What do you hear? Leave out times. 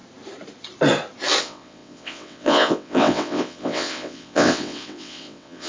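Packaging being handled: a paper instruction manual and cardboard box rustling, with a scatter of sharp knocks on the table. Among them, a man with a cold coughs.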